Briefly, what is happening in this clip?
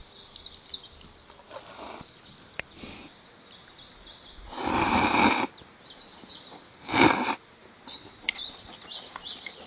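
Ramen noodles and broth slurped from a metal bowl in about seven noisy slurps.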